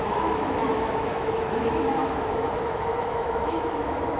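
E5-series Shinkansen train running past the platform as it pulls out of the station: a steady rush of running noise with a constant hum.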